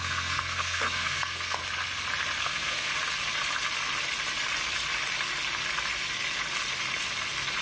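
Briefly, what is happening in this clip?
Whole chicken sizzling and crackling in a covered pot.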